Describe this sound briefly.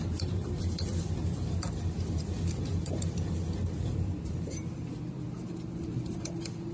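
Scattered light metallic clicks and clinks of small tools and steel parts on a Bosch in-line diesel injection pump being reassembled.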